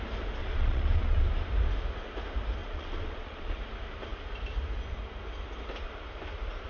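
CP Series 1900/1930 diesel locomotive moving slowly through the yard with a Series 4700 electric in tow: a steady low engine rumble with rail and wheel noise.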